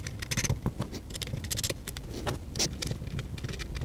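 Small bolts being fitted by hand into a metal plate: irregular light metallic clicks and scrapes as the fasteners are handled and threaded.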